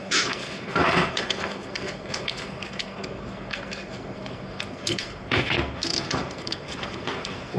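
Irregular sharp clicks and light knocks of hand tools and small plastic and metal parts being handled while wiring an electrical accessory, with a few louder knocks among them.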